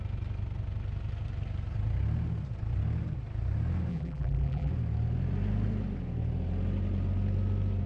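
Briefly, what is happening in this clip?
120-series Toyota Land Cruiser Prado's engine running as the 4WD creeps along a muddy bush track.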